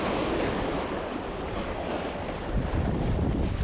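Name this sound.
wind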